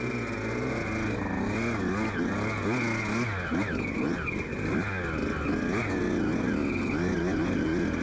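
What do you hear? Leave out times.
Yamaha YZ125 two-stroke dirt bike engine revving up and down over rough ground.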